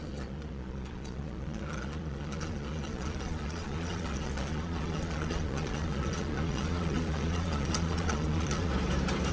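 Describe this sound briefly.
Semi-trailer landing gear being hand-cranked down, with repeated light clicking and rattling from the crank and gearbox. This is the step of lowering the legs before the trailer is dropped. Under it runs the steady idle of a diesel truck engine.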